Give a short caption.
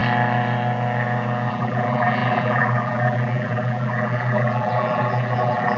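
Light autogyro in flight: its piston engine and propeller drone steadily as an even, pitched hum, swelling a little in loudness a couple of times.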